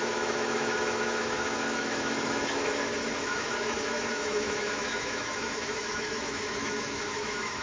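Bandsaw running at full speed after being switched on: a steady hum from the motor and blade with a high whine over it.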